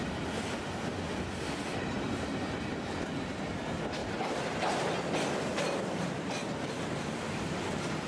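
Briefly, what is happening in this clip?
Freight train of empty aluminum-ingot flatcars rolling past at close range.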